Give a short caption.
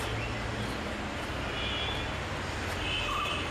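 Birds calling outdoors over a steady low rumble.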